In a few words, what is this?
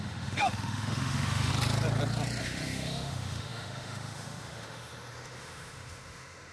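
motorcycle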